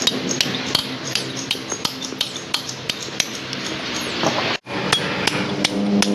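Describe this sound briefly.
Small hand hammer striking a steel chisel driven into stone. A few separate, heavier blows come first.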